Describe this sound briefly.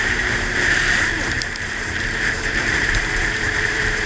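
Steady wind and wet-road noise from a vehicle riding in the rain, with scattered raindrop taps on the microphone and a faint engine hum underneath.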